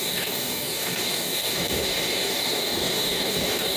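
Aguilar DB751 bass amp idling through its speaker cabinet with no signal, giving a steady hiss and hum that gets louder about one and a half seconds in as the knobs are turned up. The hiss is normal for the amp with its freshly replaced 12AX7 preamp tubes, and there is no 'ocean' noise. A few faint clicks come near the start.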